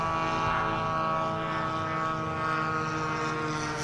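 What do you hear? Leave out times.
Radio-controlled model airplane engines running as the planes fly past, the propeller drone rising and falling in pitch with each pass.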